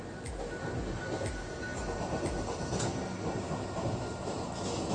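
Passenger train running along the track, heard from inside an AC coach: a steady low rumble of the wheels with light ticks about once a second.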